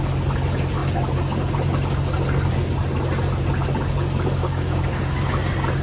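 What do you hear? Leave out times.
A steady hiss over a low hum.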